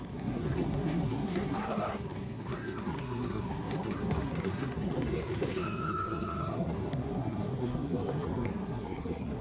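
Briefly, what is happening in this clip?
Wind rushing over a phone microphone on a moving amusement ride, with riders screaming and shouting over it in several long, wavering cries.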